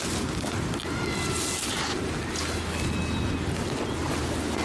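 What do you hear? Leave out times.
Spade blade being pushed and stamped into grass turf, with scattered crunches and rustles as the sod is cut and boots shift on the grass, over a steady low hum.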